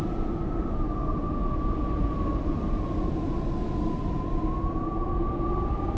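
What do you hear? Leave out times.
A steady low rumbling drone under a thin, whistling tone that slowly drifts up and down in pitch.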